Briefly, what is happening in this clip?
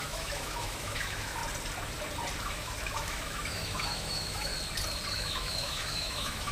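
Garden water-feature fountain trickling and dripping steadily.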